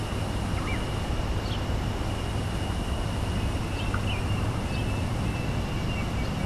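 Waterfall rushing steadily, with a constant high-pitched drone over it and a few short bird chirps scattered through.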